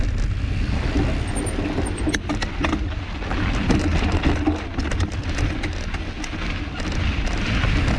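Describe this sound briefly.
Mountain bike riding a dirt trail: wind rumbling on the microphone, with a steady rush of tyre noise and scattered knocks and rattles from the bike over rough ground.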